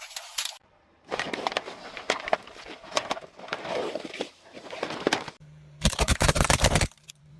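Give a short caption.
A car tyre rolling over and crushing balloons filled with water beads and water, in several short bouts of crackling and sharp pops, with silent gaps between them.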